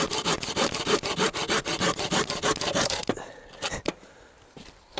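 Hand saw cutting through a piece of wood with fast, even back-and-forth strokes, stopping about three seconds in. A few wooden knocks follow, one louder just before the end.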